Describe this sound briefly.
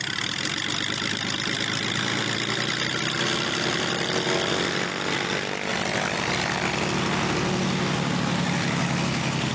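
Zlin Z-526 F's inverted six-cylinder air-cooled piston engine and propeller running steadily at low power.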